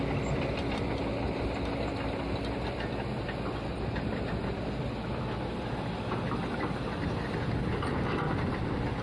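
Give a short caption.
Caterpillar E120B hydraulic excavator's diesel engine running steadily while it digs, with a few sharp knocks and clatters of rocks and soil dropping from the bucket.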